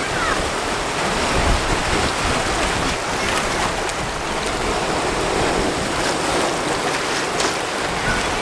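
Ocean surf washing steadily over a rocky reef shoreline, with wind on the microphone.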